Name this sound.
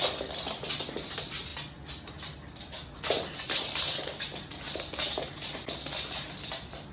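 dog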